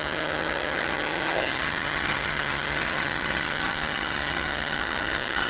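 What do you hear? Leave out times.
Porsche Macan Turbo's 3.6-litre twin-turbo V6 making a full-throttle pull on a chassis dyno, revs climbing steadily with a high whine rising alongside.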